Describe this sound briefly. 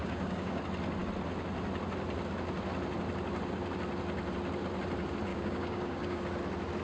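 Cheetah compact tracked rice combine harvester running while cutting rice: an even, unbroken machine noise of engine and working machinery, with a steady hum.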